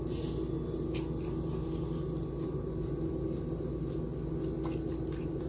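Steady low hum of room tone with a few faint soft clicks.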